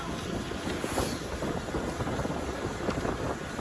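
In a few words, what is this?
vehicle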